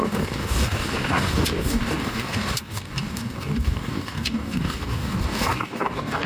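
Eating close to the microphone: slurping and chewing bakso (meatball soup), with scattered sharp clicks over a low rumble.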